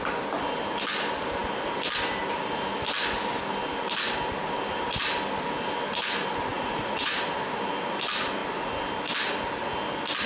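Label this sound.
limit switch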